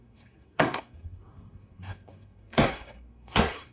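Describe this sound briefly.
Plastic milk jug flipped and landing on a concrete floor.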